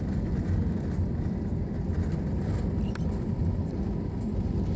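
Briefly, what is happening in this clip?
Inside an airliner cabin: the steady low rumble of the engines and wheels as the plane rolls on the ground after landing.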